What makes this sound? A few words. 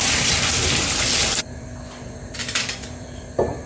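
water tap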